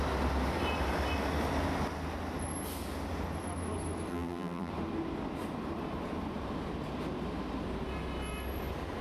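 City street traffic with heavy vehicles running: a steady low rumble, with a short hiss about three seconds in.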